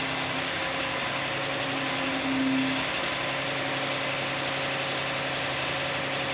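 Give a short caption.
Old crawler excavator's engine idling steadily at low revs.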